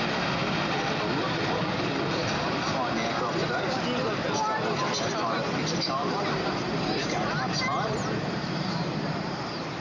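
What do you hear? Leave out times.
Airbus A380 taking off on its four turbofan engines at takeoff thrust.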